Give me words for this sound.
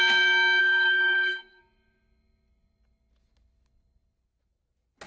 180820 Boxing bell, various rings dings pulses close distant, Soulpepper TORONTO
Various rings and dings from boxing bell.
ring, ding, bell, boxing